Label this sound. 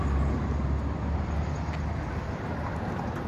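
car engine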